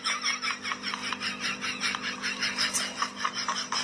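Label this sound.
laughter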